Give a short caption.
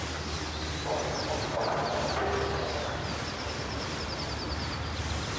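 Steady low hum of a cable car ride.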